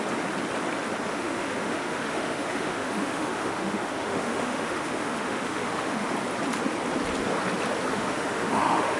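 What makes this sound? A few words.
stream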